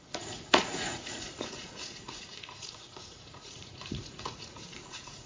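Small screwdriver turning a screw that holds the solid state drive bracket in a laptop's drive bay: faint clicks and scraping of metal on metal, with one sharper click about half a second in.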